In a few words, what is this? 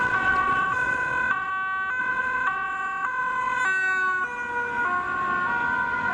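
police siren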